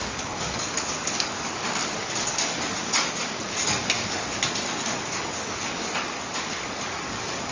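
Volcanic rain of mud, sand and small stones falling from the Taal eruption cloud: a steady patter with many sharp ticks of grit and pebbles striking hard surfaces, a few noticeably louder than the rest.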